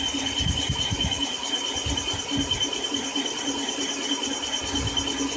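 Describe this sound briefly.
Cylinder boring bar running in the bore of a four-cylinder engine block.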